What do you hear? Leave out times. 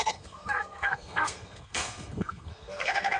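Dorper sheep bleating.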